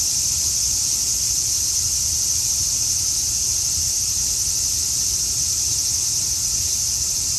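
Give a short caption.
Cicadas singing in a steady, unbroken high-pitched drone, with a low steady rumble underneath.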